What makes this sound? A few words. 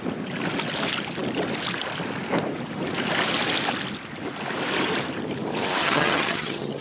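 wind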